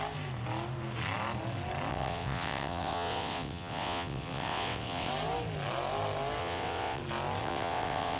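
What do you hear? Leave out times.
Engines of several demolition-derby half-ton pickup trucks revving up and down over one another, loud and continuous, with scattered sharp knocks.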